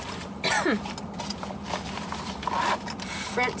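A single sharp cough about a second in, the loudest sound. Nylon backpack fabric rustles as it is handled, over a steady low hum.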